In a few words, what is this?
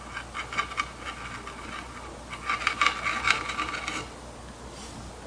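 carving knife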